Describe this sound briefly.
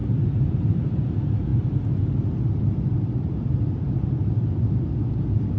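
Steady low rumble of an airliner cabin in flight: jet engine and airflow noise heard from inside the cabin.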